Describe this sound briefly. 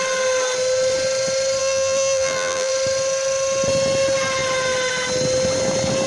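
Homemade CNC machine's spindle motor running with a steady high whine and overtones.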